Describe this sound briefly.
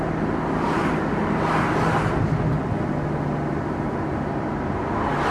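Ferrari GTC4 Lusso cruising at a steady speed: a steady low engine drone under constant wind and tyre noise.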